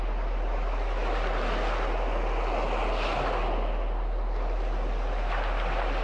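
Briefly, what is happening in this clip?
Small sea waves breaking and washing up a sandy shore.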